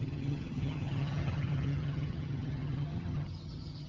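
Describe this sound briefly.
Road traffic on a busy city avenue: cars and vans passing, with a continuous low rumble.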